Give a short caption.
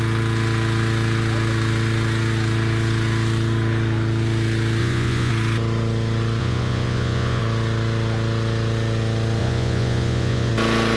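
Small engine of a hot-air balloon inflator fan running steadily at speed, blowing cold air into the laid-out balloon envelope.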